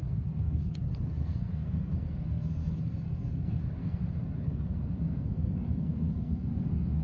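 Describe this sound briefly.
A column of motorcycles riding past in a steady, low engine rumble.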